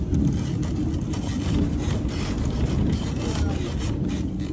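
Street noise in an old-town street: a motor vehicle's engine running steadily under scattered clatter and faint voices of passers-by.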